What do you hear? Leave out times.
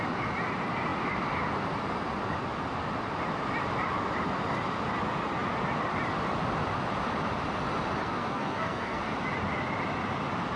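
A common guillemot colony calling, a dense and steady chorus from the birds crowded on the cliff ledge.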